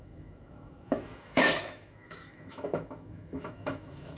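Stainless-steel kitchenware clinking as rice flour is tipped with a spoon from a steel plate into a steel pot of sugar syrup: one sharp metal clank about a second in, the loudest sound, then a string of lighter knocks and scrapes as the flour goes in and stirring begins.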